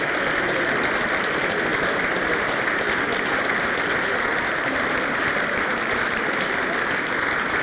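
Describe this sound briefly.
Sustained applause from a large standing audience in a full legislative chamber, greeting an arriving dignitary; it holds steady throughout, with faint voices under it.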